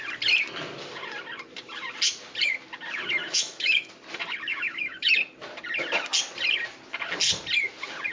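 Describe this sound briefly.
Budgerigars chattering and chirping without a break: a dense stream of short, sharp calls and warbling chatter.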